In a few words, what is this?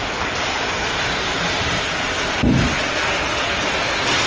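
frying pan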